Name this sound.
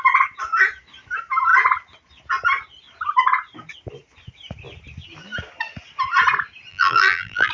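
turkey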